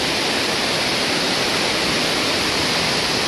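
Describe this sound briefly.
Steady rush of fast-flowing river water, an even, unbroken noise.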